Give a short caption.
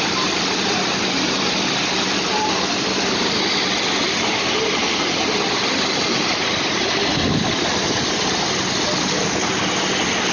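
Swimming-pool fountain jet spraying and splashing onto the water surface: a steady rushing hiss, with a faint steady hum under it.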